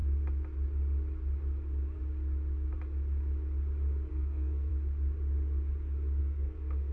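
Steady low rumble of a heavy-haul truck and its trailer rolling slowly, picked up by a camera mounted on the rig, with a steady hum and a few light clicks about a half, two and a half and six and a half seconds in.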